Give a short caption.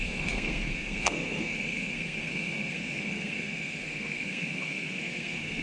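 Steady high-pitched evening chorus of calling creatures from the riverbank.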